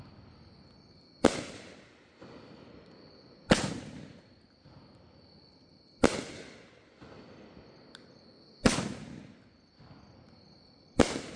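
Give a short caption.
A 500-gram consumer aerial firework cake (Cutting Edge Fireworks 'Honor') firing shells that burst one after another.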